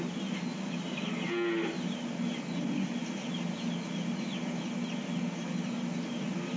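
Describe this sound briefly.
Calves mooing.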